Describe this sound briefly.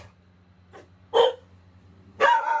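Dog barking.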